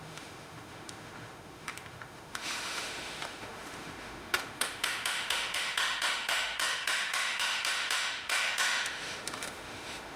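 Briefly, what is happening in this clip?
Hammer tapping a steel pin back into a Chevrolet Lanos five-speed manual gearbox.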